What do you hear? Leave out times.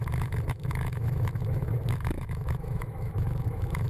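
Wind rushing over the microphone of a camera riding on a road bicycle at speed: a steady, loud low rumble with a hissing haze above it.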